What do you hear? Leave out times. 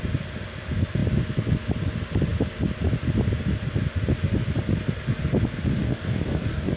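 Steady rumbling air noise from a fan, with the airflow buffeting the microphone.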